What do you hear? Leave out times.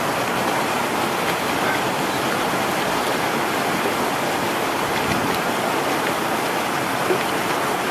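Steady lakeside outdoor ambience: an even wash of wind and water noise, with a few faint ticks.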